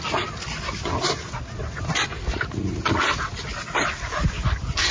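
American bully dogs panting in short breaths, roughly one a second, as they jump and bite at a burlap tug toy hung above them.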